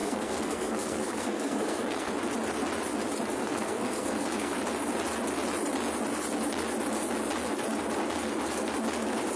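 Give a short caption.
Drumming and rattling from a troupe of procession dancers: a loud, dense, unbroken clatter with a fast, even pulse.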